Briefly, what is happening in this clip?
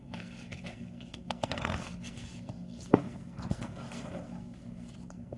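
Coloring book pages being turned and handled: soft paper rustling with a few light taps and ticks.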